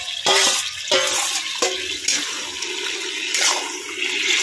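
A metal spatula clinks and scrapes against a steel bowl and the rim of an iron karai, a few sharp knocks in the first two seconds, then stirs through wet, simmering taro greens with a steady bubbling sizzle and one more knock a little later.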